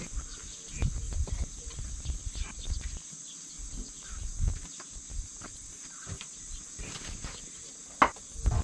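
Outdoor insect drone, a steady high buzz like crickets, with scattered low thumps and knocks.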